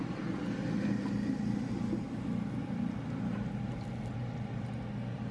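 Lemongrass, galangal, salam leaves and kaffir lime leaves heating in a little oil in a cooking pot, sizzling lightly over a steady mechanical hum and hiss.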